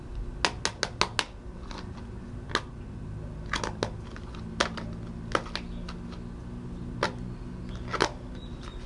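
Sharp, irregular clicks and taps over a low steady hum: a quick run of four about a second in, then single ones every second or so.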